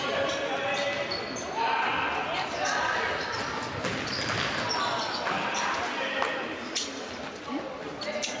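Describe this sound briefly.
Indoor football match in a reverberant sports hall: the ball thumping off feet and the floor, short high squeaks, and players and spectators shouting throughout.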